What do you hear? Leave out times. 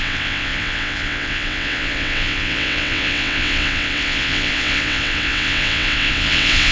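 Arctic Cat four-stroke snowmobile engine running on a trail.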